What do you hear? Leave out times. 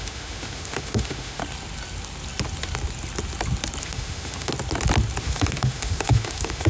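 Steady rain falling on a wet street and into puddles.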